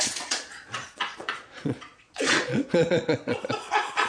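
Human voices without clear words: short vocal sounds that break into laughter-like bursts about halfway through.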